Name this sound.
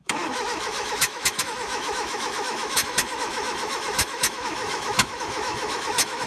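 car engine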